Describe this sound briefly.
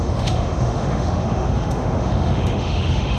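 Steady low rush of wind and tyre noise from riding an electric bike along a paved path.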